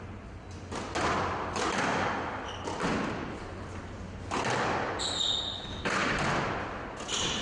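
Squash rally: sharp racquet hits and the ball striking the walls, about one a second, echoing around the court, with a few short high shoe squeaks on the floor in the middle and near the end.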